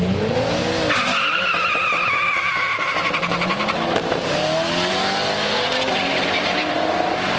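Drag-racing car launching down the strip: the engine revs up, the tyres squeal for about two seconds, then the engine pulls hard, its pitch climbing in several steps through the gear changes as the car runs away from the start.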